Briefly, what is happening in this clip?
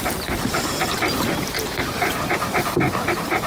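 A dog panting quickly and faintly, with a few soft knocks in between.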